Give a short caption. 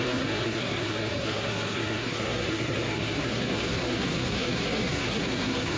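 Heavy-haulage truck diesel engines running steadily, a continuous engine drone.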